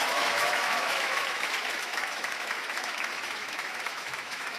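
A large seated audience clapping. The applause is loudest at the start and eases off slightly.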